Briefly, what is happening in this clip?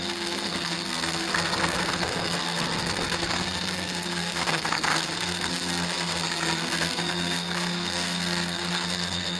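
Quadcopter's electric motors and propellers whirring steadily, heard from the aircraft itself, their pitch drifting slightly as it manoeuvres.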